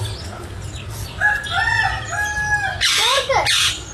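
A rooster crowing: one long call in stepped segments through the middle, followed by two loud, harsh calls near the end. Small birds chirp faintly underneath.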